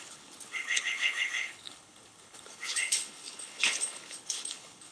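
Squeaky plush dog toy giving quick runs of high, evenly spaced chirps as a small dog bites and shakes it: a run about a second long, then a short one. A few sharp clicks follow.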